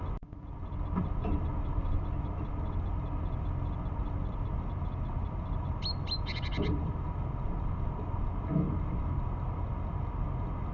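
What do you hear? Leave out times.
Steady hiss and low hum from a trail camera's microphone.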